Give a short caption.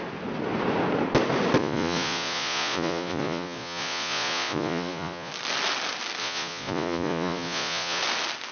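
Piroff Kyoto 49-shot fireworks cake (battery) firing.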